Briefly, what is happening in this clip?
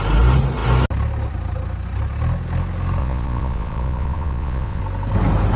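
Heavy vehicle engine idling steadily with a low hum.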